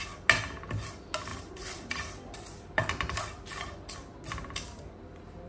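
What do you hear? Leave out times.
Wooden spatula stirring dry bay leaves and cinnamon bark around a nonstick frying pan, drying the washed spices over the flame.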